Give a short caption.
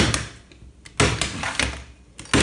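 A household stapler opened flat, driving staples one after another through wet watercolour paper into a Gator Foam board.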